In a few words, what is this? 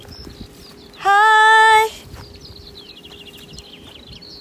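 voice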